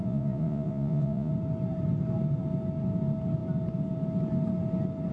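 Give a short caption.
Cabin sound of a Boeing 777-300ER taxiing, heard from a window seat over the wing: its GE90 engines at taxi idle, a low rumble with a steady whine over it.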